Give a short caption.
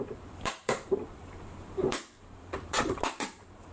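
Sharp clicks and crackles from a plastic drink bottle being handled while drinking, about eight in all, spaced irregularly.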